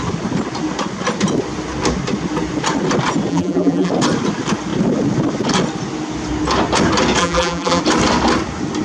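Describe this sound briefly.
Komatsu PC78US mini excavator's diesel engine running under hydraulic load while it moves its Everdigm EHB06 hydraulic breaker.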